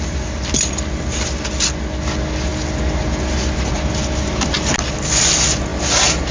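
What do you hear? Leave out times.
Gloved hand rubbing and pressing wet cement mortar onto a wall.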